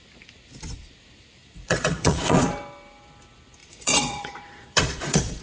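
Metal tongs knocking and clinking against a sheet pan and a stainless steel pot as roasted beef bones are lifted and dropped in. There are several sharp clanks, some with a brief metallic ring after them: one group about two seconds in, one at about four seconds, and more over the last two seconds.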